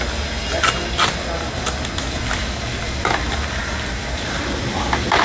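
Scissors snipping and hands handling a plastic bag wrapper: a few short crisp crinkles and snips, the loudest near the end.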